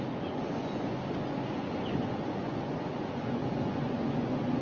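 Steady hum of a car idling, heard from inside the cabin, with the ventilation fan blowing.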